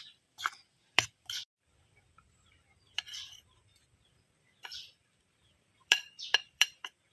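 Metal spoon clinking and scraping against the bowl as flour is stirred and spooned out: short sharp clicks in clusters, with quiet gaps between them.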